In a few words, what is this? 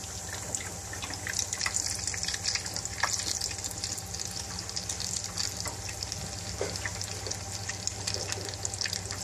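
deep fryer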